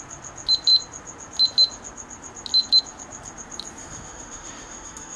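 The piezo buzzer on a recycled remote-control fan's circuit board, now working as a continuity tester, gives short high beeps in pairs, about one pair a second, as the test probes are held on a small LED.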